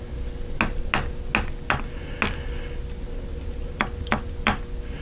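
Small brass lock pins and the plug of a BEST 7-pin small-format interchangeable core clicking lightly as they are handled over a pin tray: about nine sharp clicks, five in a quick run in the first half and four more in the second half.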